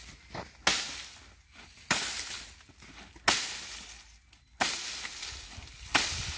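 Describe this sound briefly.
A heavy cane knife (mocha) chopping the tops off a pile of sugarcane stalks.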